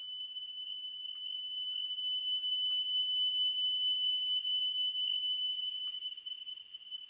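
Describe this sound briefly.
A steady 3 kHz test tone played back from tape on a Pioneer CT-W205R cassette deck. Its loudness dips and recovers several times as the playback head's azimuth screw is turned; the tone is at its brightest when the head is aligned. Faint clicks from the adjusting tool.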